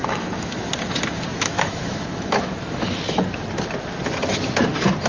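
Clear acrylic cover panel of a model vending machine being handled and lifted off, giving scattered light knocks and clicks of plastic, with a cluster of sharper knocks about five seconds in, the loudest among them.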